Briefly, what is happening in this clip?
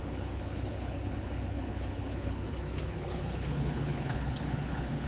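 JCB 85Z-2 midi excavator's diesel engine running steadily at idle.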